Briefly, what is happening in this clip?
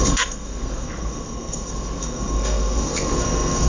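Pet rats moving about a wire cage: faint scattered scratches and clicks of claws on the bars and shelf, over a steady background hum.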